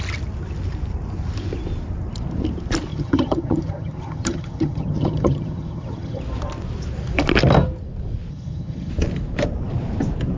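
Knocks and scrapes of a landed sheepshead and fishing gear being handled in a plastic kayak, with a louder burst of knocking about seven seconds in, over a steady low rumble.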